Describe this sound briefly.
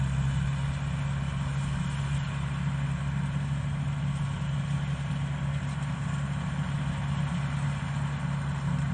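Vietnamese-built rice combine harvester running steadily as it moves through the paddy cutting and threshing rice, a constant low engine drone with the mechanical hum of the machine above it.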